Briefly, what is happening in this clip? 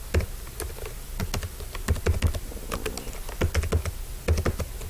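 Typing on a computer keyboard.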